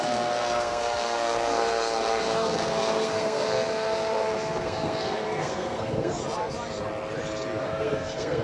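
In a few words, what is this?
model airplane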